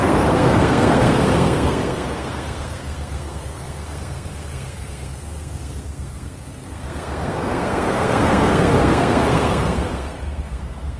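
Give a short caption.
Pacific Ocean surf breaking and washing up a sand beach.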